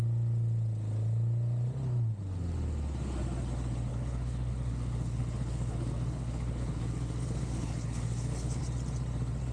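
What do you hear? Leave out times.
Motor vehicle engine under way, its low drone rising in pitch and easing back several times as the throttle opens and closes, over steady road noise.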